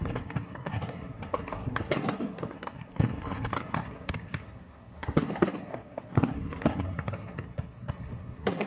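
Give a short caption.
Fireworks display finale.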